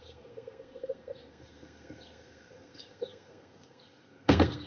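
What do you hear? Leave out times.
Small birds chirping faintly and repeatedly.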